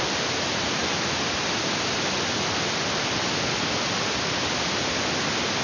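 Steady, even hiss like static, with no distinct sounds standing out.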